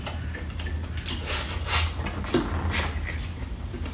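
Rice being eaten from a ceramic bowl with chopsticks: faint, irregular clicks of the chopsticks against the bowl mixed with chewing and mouth sounds, over a steady low hum.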